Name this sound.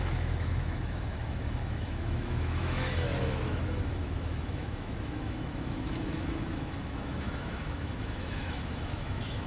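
street traffic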